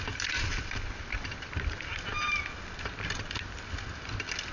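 Bike polo play on tarmac: scattered clicks and knocks of mallets, ball and bicycles, loudest about half a second in. A short, high honk-like squeal comes about two and a half seconds in.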